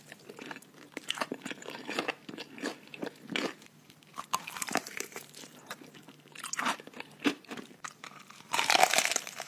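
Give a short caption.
Close-miked eating of crispy fried chicken: crunchy bites into the batter and chewing, repeated throughout.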